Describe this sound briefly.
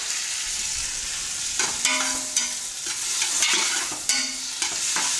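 Diced tomatoes and onions sizzling in a metal stockpot while a long metal spoon stirs them, scraping and clinking against the pot several times.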